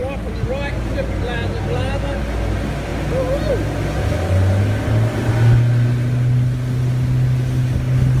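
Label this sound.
motorboat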